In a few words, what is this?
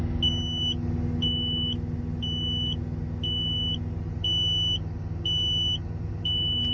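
warning alarm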